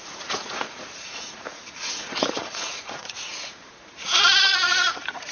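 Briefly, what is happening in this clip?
A stick scraped repeatedly along a miniature pig's bristly back in a run of short rasping strokes.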